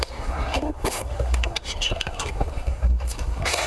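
Close-miked eating from a small metal tin with a metal spoon: mouth sounds of a bite, then the spoon scraping and clicking against the inside of the tin, loudest about a second in and again near the end. A steady low hum runs underneath.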